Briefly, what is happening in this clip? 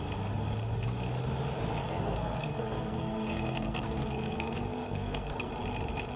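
Steady riding noise from a mountain bike: an even rumble under a low engine-like hum, with faint scattered ticks.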